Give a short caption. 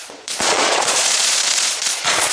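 Consumer firework battery firing shot after shot.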